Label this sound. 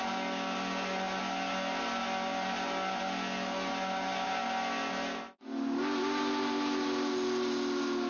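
train whistle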